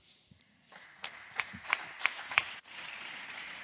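Applause from a small group of people: a few sharp, separate claps starting about a second in, merging into steady clapping near the middle.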